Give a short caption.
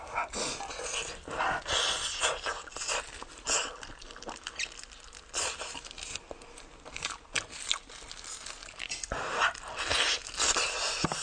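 Close-miked eating of braised pig's trotters: chewing, biting and lip-smacking as a string of irregular wet clicks and smacks, with gloved hands pulling the meat apart.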